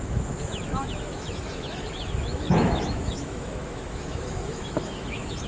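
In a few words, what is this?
bird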